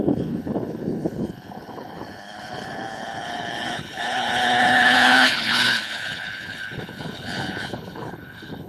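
A child's mini bike motor running as it rides along, growing louder to a peak about five or five and a half seconds in, then fading away.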